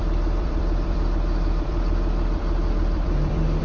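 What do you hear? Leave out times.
MT55 tool truck's engine idling, heard from inside the truck body: a steady low drone.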